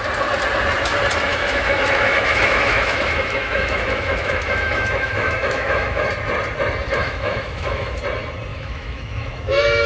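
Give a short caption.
Lionel O-gauge model steam train rolling along the track with a steady rumble of wheels and motor.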